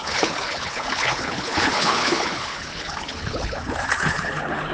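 Shallow seawater lapping and sloshing against the rock inside a small sea cave, with scattered small splashes and drips.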